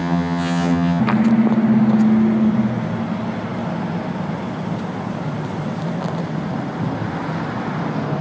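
Empty gondola train rolling through a road crossing: a steady rush of wheels on rail, with a low steady engine hum that fades about two and a half seconds in.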